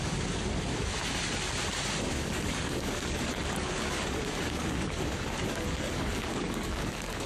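Aftermath of a mine blast: a steady roar of rushing air and dust buffeting the microphone, with scattered small ticks of falling rock and debris.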